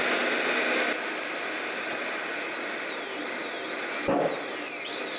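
Electric hydraulic pump of a 30-ton shop press switched on and running under load with a high whine, the ram pressing a stuck lathe tailstock quill out. The whine holds steady for a few seconds, then wavers up and down in pitch. About four seconds in there is a single sharp knock as the quill breaks loose and falls out.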